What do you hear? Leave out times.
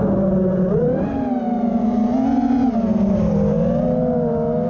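FPV quadcopter's brushless motors and propellers whining loudly, heard from the onboard camera.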